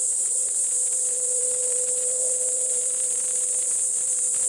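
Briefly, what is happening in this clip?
Single-disc floor scrubbing machine running steadily.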